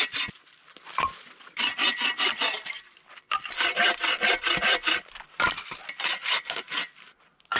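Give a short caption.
Hand saw cutting through wood in several runs of quick back-and-forth strokes, separated by pauses: firewood being cut.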